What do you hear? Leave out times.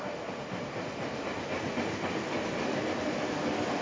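Electric commuter train pulling into a station platform.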